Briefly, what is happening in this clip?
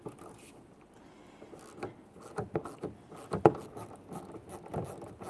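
Ratchet and 10 mm socket loosening the bolt behind a truck door's inside handle: faint, irregular clicks and short scrapes of the tool on the bolt and the plastic handle recess.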